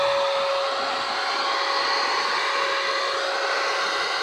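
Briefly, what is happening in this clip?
Vacuum cleaner running steadily through a hose as a car's interior carpets are vacuumed.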